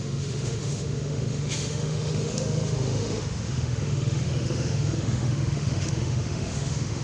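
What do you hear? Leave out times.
A motor engine running steadily at an even pitch, with a few short high clicks over it.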